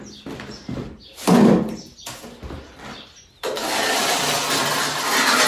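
Plastering trowel working cement mortar onto a wall edge: a short, loud scrape about one and a half seconds in, then a steady rubbing scrape over the second half.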